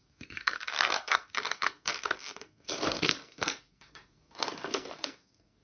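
Thin clear plastic toy packaging crinkling and crackling as it is handled, in several irregular bursts with short pauses between them.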